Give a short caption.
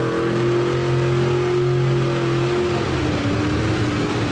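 Pro Stock mini pulling truck's engine revving up hard under load as it pulls the sled.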